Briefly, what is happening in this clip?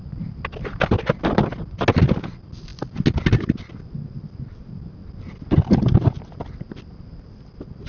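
Hand tools and wire being handled on a workbench: irregular clicks, knocks and short rustles from wire strippers cutting and stripping insulation and tools being picked up and set down. A faint steady high whine runs underneath.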